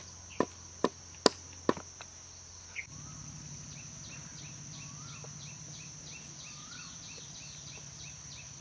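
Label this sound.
stone on wood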